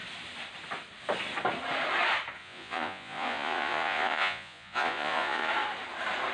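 Stiff broom swept in repeated strokes across a wet barn floor, scraping and rustling as it pushes dung along, with irregular gaps between strokes.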